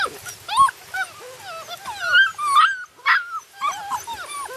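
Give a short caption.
A litter of Great Dane puppies whining and yipping, several at once, in a continuous stream of short overlapping cries that rise and fall in pitch.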